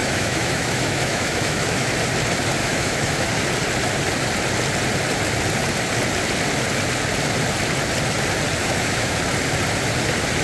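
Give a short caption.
Steady rush of river water spilling over a low weir and flowing past the bank.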